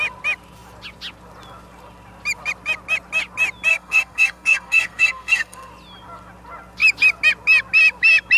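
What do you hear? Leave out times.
Ospreys calling.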